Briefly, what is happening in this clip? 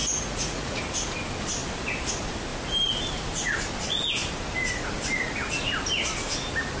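Several birds calling at once: many quick high chirps and down-slurred notes.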